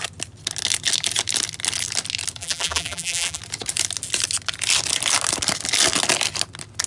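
Foil trading-card pack wrapper being torn open and crinkled by hand: a dense crackle of rustling foil, loudest about five and a half seconds in.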